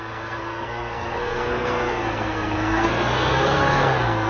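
Mitsubishi L200 pickup's engine revving hard under load as it churns up a deep-snow slope with its wheels spinning and throwing snow. The pitch rises and falls, and it grows steadily louder as the truck comes closer.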